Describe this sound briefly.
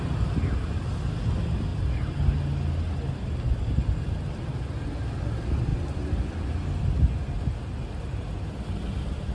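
City street traffic: cars and taxis passing close by, a steady low rumble of engines and tyres.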